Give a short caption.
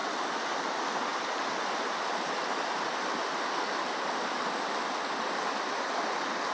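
Mountain stream running, a steady, even rush of water.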